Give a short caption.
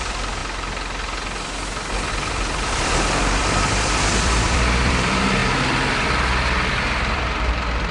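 Simulated heavy diesel truck engine sound, the idle and running note of a big truck rather than an electric RC motor.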